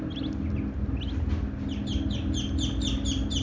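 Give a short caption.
Ducklings peeping.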